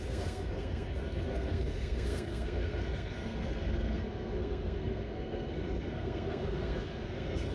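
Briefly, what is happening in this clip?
Freight cars of a mixed freight train rolling past: a steady rumble of steel wheels on the rails that runs on without a break.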